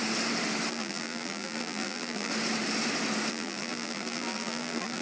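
Assault air bike being pedalled hard: the spinning fan wheel makes a steady whirring rush of air with a low, even hum under it.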